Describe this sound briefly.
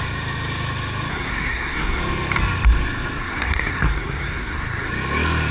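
ATV engine running under changing throttle, its note rising and falling, with sharp knocks and rattles as the machine jolts over bumps in the trail.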